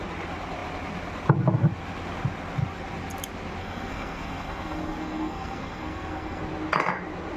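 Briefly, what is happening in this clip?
Glass spice jars being handled and set down on a shelf: scattered clinks and knocks.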